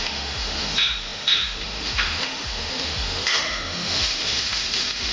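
Chopped onions, curry leaves and green chillies sizzling steadily in hot oil in an aluminium wok, with a metal spoon stirring them and scraping against the pan several times.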